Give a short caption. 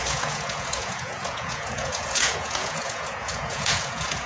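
Bubble wrap crinkling and rustling as hands work it off a small package, with four sharper snaps spread through.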